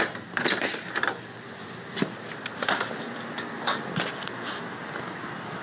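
Clicks, rattles and knocks of a curtain being pushed aside and a sliding glass patio door being opened and stepped through. A quick cluster comes in the first second or so, then single knocks follow every half second to a second.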